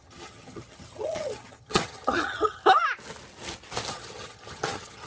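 Soft plastic bag crinkling and rustling in irregular bursts as a plush toy in its clear plastic bag is handled and hugged. A few brief high squeaky sounds come around the middle, the loudest near the midpoint.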